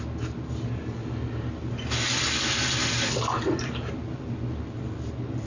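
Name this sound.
water tap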